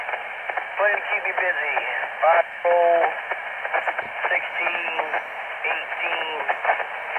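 Another ham operator's voice received over an amateur radio transceiver's speaker. It sounds narrow and telephone-like, with a steady hiss under the words.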